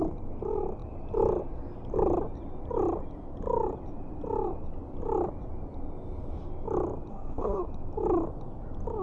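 A series of turkey yelps: about eight evenly spaced, falling two-part notes, a short pause, then about five more.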